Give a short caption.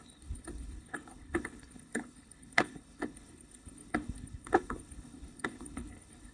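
Irregular light clicks and ticks of a screwdriver working a screw into a chainsaw's plastic housing.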